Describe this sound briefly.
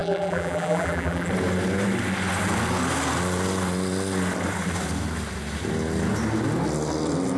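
Small hatchback rally car's engine being driven hard on a loose, snowy course, revving up and dropping back again and again as the driver accelerates, lifts and shifts through the corners.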